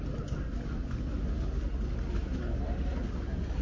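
Steady outdoor city ambience: a continuous low rumble with faint distant voices.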